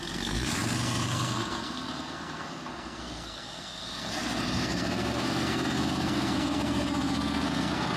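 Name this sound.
car engine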